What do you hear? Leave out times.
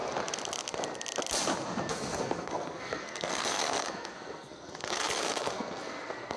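New Year's Eve fireworks: rockets and firecrackers going off without pause in a dense run of bangs and crackles.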